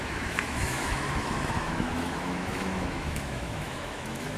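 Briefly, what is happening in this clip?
Street traffic: cars driving on a wet road, engine and tyre noise swelling and fading.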